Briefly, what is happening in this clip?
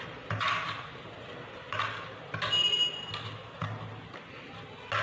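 A masher knocking against the bottom of a clay pot as moringa flowers and pomegranate arils are crushed in milk. It makes about five irregular knocks, two of which ring briefly with a short ping.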